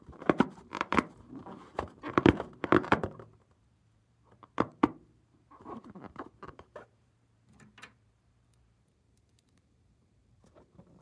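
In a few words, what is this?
balloon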